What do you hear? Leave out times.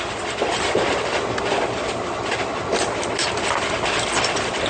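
Pressure flaking a cherry quartz slab.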